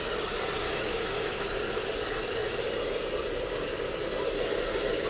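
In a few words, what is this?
hair dryer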